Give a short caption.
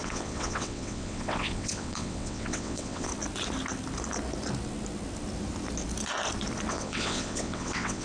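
Close-miked chewing and mouth sounds of a person eating rice and grilled meat, with scattered soft clicks as a plastic fork picks at food in aluminium foil takeaway trays.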